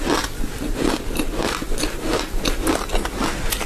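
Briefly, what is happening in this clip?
Close-miked biting and chewing of soft powdery shaved ice coated with matcha and buckwheat.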